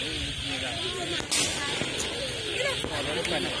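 A single sharp bang from a traditional Malay cannon (meriam) firing about one and a half seconds in, with a fainter crack near the end, over a murmur of voices.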